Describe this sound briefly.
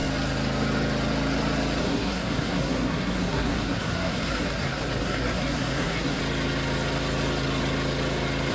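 John Deere X380 riding lawn mower's engine running steadily while mowing tall, thick grass.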